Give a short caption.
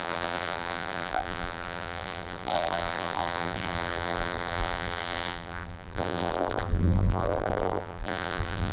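Plastic rubbish bags rustling and crinkling as they are pulled about and rummaged through inside a plastic wheelie bin.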